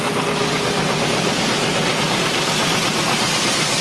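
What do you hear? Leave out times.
Train running on the rails.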